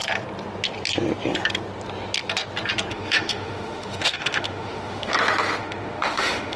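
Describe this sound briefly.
Metal engine parts clinking and scraping as camshaft bearing caps and bucket tappets from the straight-six cylinder head are handled and set down on a metal tray: irregular sharp clinks.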